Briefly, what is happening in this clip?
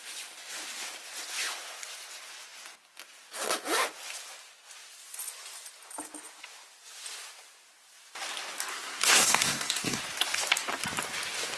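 Rustling of a heavy coat with a zip scraping as it is done up, in several strokes.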